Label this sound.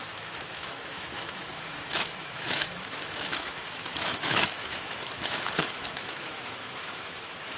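plastic bag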